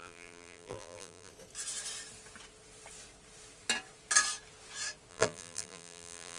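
A metal mug set down on a wooden table with a knock about half a second in, then a metal spoon scraping and clinking in a metal camp pot while eating, with several sharp clinks in the second half.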